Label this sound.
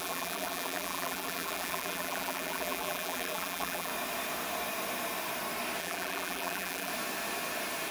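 gas torch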